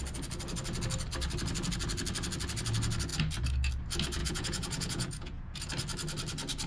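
Hand ratchet clicking rapidly and evenly, in runs broken by a couple of short pauses, as it turns a mounting bolt on a 4G63 engine's alternator.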